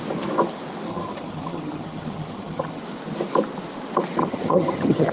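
Water and wind noise around a kayak, with a run of short splashes in the second half as a small hooked bass thrashes at the surface next to the boat.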